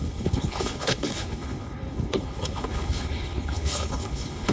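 A few faint, sharp clicks of hands handling a small clip in a car's engine bay, over a faint low hum.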